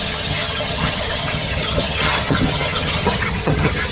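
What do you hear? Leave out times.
A pot of pork, sausage and vegetables simmering in a little water under a glass lid, giving a steady watery hiss.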